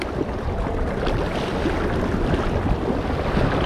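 Small waves washing and lapping against harbour rocks, a steady rush of water with some wind on the microphone.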